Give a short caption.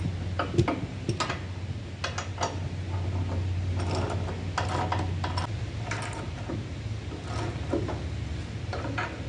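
Flex-head ratchet wrench with a 22 mm socket clicking in repeated short strokes as bolts are run down tight.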